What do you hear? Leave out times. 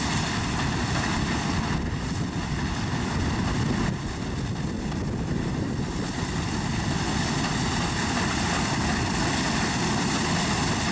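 New Holland combine harvester running steadily while cutting rapeseed, a dense machine noise with a steady whine in it that grows brighter and fuller as the combine draws closer.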